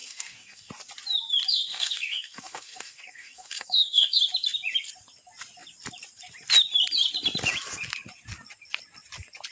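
A bird singing a short, high, chirpy phrase that falls in pitch, four times at intervals of about three seconds, with faint scattered clicks and rustles between.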